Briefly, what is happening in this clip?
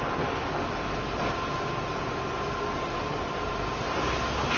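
Narrow-gauge JZ 25-30 class 0-6-0 steam locomotive moving at walking pace.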